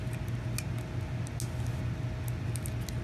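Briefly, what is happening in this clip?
Small clicks and taps from the plastic and metal parts of a Nikon 70-200mm f/2.8 lens barrel as they are handled and fitted together by hand. There are about a dozen sharp clicks at irregular intervals over a steady low hum.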